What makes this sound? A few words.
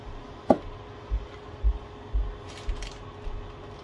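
handling noise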